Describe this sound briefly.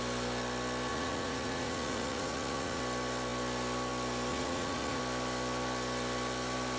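Makita BHX2500CA leaf blower's four-stroke engine running steadily while being warmed up so the oil drains faster.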